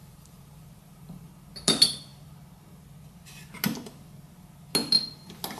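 A whiskey stone dropped into a glass of whiskey, clinking sharply against the glass about two seconds in with a short ringing tone. A second ringing clink about five seconds in, and a few light knocks near the end.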